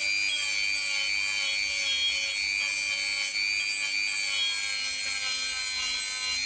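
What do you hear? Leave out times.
Small rotary tool spinning a sanding drum against a metal part: a steady motor whine over a gritty rasp of abrasive on metal.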